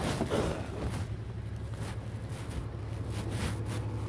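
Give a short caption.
Knocks and rustling as someone climbs out of a car.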